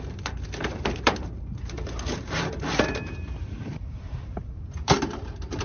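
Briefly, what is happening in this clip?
Stainless steel box stove being taken apart by hand: metal clinks, scrapes and rattles.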